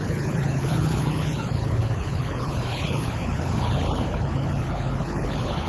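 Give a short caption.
A motor vehicle engine idling steadily: a low hum under an even hiss.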